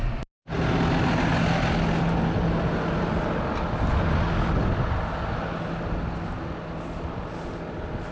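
Farm tractor engine running steadily with a low hum, cut off by a brief dropout to silence about half a second in, then continuing and growing somewhat quieter in the second half.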